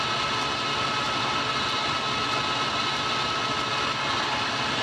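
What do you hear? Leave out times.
Clausing metal lathe running steadily, turning a small shaft in a three-jaw chuck during a light pass of about ten thousandths, with a steady high whine over the machine noise.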